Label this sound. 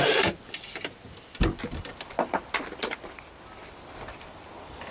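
window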